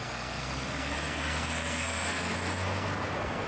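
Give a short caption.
Street traffic.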